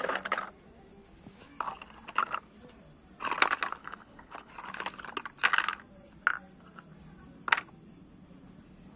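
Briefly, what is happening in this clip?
Plastic bag crinkling and hollow plastic toy dishes and utensils clattering as they are handled and set down, with sharp knocks scattered throughout.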